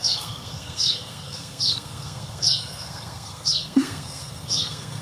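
A bird chirping over and over, a short high note sliding downward about once a second.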